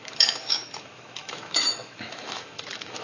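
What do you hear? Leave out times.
A spatula scraping and knocking against a glazed ceramic bowl while emptying marinade into a plastic bag.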